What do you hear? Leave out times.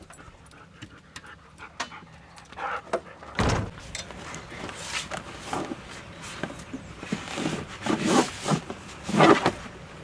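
A dog panting up close.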